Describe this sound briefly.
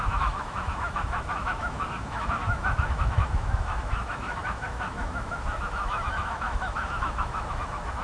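A flock of water birds calling all at once.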